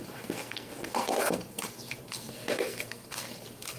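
A dog chewing and crunching through a whole raw fish. A sharp crunch comes right at the start, the loudest run of crunches a little past a second in, and another single crunch near the three-second mark.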